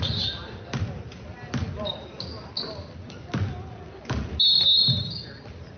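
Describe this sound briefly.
Basketball dribbling on a hardwood gym floor, with sneakers squeaking and players and spectators calling out.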